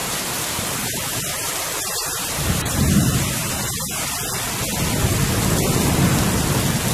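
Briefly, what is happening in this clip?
Steady rain with low rolls of thunder that swell several times.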